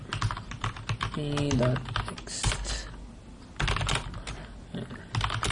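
Computer keyboard typing: keystroke clicks in several short bursts with brief pauses between them, as commands are entered at a command prompt.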